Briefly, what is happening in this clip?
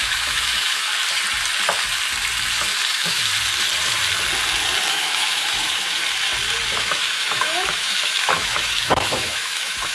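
Pork pieces and sliced onions sizzling steadily in oil in a non-stick frying pan, turned with a wooden spatula that knocks against the pan a few times.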